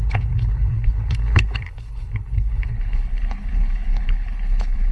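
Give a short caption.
Mountain bike riding a leaf-covered dirt trail, heard through an action camera: a steady low rumble of wind and ride vibration on the microphone.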